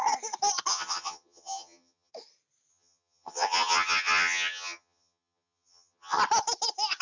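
Loud laughter in three bursts of about a second and a half each, with short silences between.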